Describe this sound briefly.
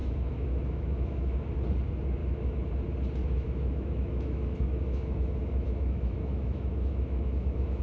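Steady low rumble of a moving passenger train heard from inside the carriage, wheels running on the rails, with a few faint clicks along the way.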